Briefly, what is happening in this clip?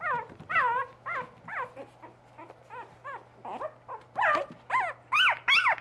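Young Bugg (Boston terrier–pug cross) puppies crying.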